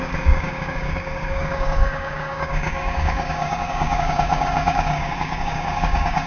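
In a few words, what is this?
snowmobile engine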